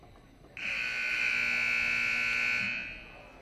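Basketball scoreboard buzzer sounding one long, loud, high-pitched blast of about two seconds as the game clock runs out, marking the end of the fourth quarter and the game.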